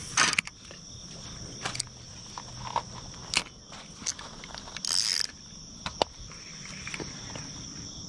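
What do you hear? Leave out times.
Insects chirring in a steady, even high drone. Scattered clicks and knocks from a spinning reel and rod being handled come over it.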